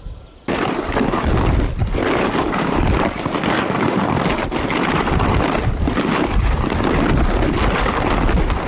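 Wind buffeting the microphone: a heavy, rumbling roar that cuts in suddenly about half a second in and keeps going in irregular gusts.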